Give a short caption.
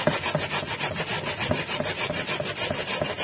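Carrot being grated on a flat metal hand grater, a quick rasping stroke after stroke.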